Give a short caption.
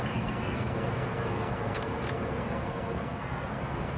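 A few faint, sharp clicks of a steel screwdriver working the contact-breaker points of a Vespa 400 ignition while the points gap is set, over a steady low background hum.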